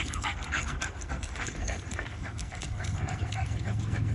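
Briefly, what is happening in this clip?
Jack Russell terrier panting faintly, with many quick light clicks throughout.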